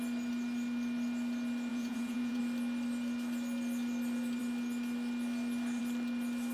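Hamilton Beach two-slice toaster toasting, its heating elements giving off a steady electrical hum at one low pitch with faint higher tones above it.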